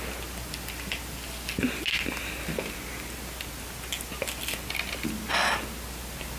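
A fresh jalapeño being picked apart by hand and chewed: scattered small crunches and clicks, the sharpest about two seconds in, then a short puff of breath about five and a half seconds in.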